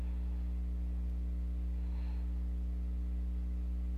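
Steady electrical mains hum with its evenly spaced overtones, with a faint brief sound about two seconds in.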